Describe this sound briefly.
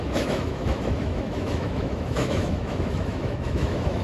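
Express train running at speed across a riveted steel truss bridge: a steady rumble of wheels and coach, with frequent sharp clicks from the wheels passing rail joints.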